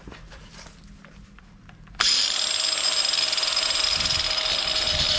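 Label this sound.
angle grinder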